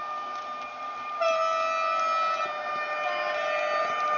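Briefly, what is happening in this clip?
Model railway sound decoder playing the electric whine of an ÖBB Taurus locomotive: a steady, pitched drone that holds one note with its overtones.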